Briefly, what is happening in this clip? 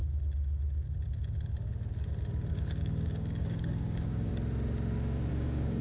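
Big-block 440 V8 of a 1970 Plymouth Duster heard from inside the cabin on a test drive. It rumbles steadily at low revs.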